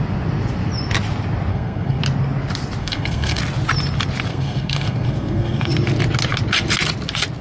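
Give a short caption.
Paper seed packets being handled, crinkled and tapped as small seeds are shaken out into a plastic dish.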